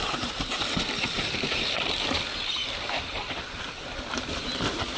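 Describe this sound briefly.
Mountain bike riding down a rough dirt trail, with tyres crunching and the bike rattling and knocking over rocks and roots.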